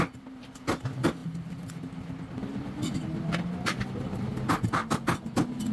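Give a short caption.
Meat cleaver chopping a grilled chicken on a round wooden chopping board: a run of sharp, irregular chops, often in quick clusters of two to four, over a steady low hum.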